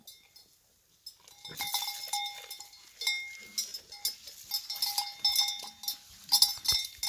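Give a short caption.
Bells on grazing goats clinking on and off, short metallic ringing notes over and over.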